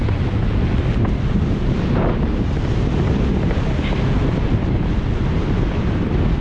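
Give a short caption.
Wind buffeting a GoPro Hero 10's microphone at a horse's full gallop: a loud, steady rumble of wind noise.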